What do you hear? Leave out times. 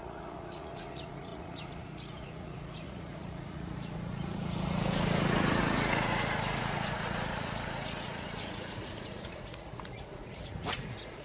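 A motor vehicle running and passing.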